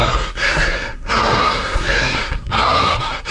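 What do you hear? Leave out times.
A runner panting hard in a quick, even rhythm while running.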